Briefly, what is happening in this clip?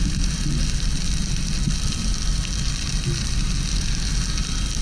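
Underwater reef ambience: a steady crackling fizz with scattered faint clicks, the crackle of a rocky reef heard underwater.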